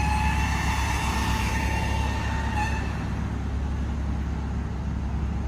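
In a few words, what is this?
steam locomotive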